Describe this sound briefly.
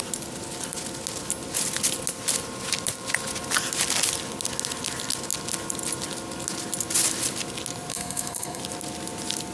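Dry twigs being broken and dropped into a stainless-steel wood gasification stove: irregular snaps, clicks and clatters of wood on thin metal, a few of them sharper and louder.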